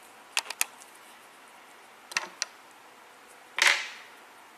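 Small clicks and taps of plastic Play-Doh playset pieces being handled and set down: two quick clicks, then two more a couple of seconds in, then a louder knock near the end.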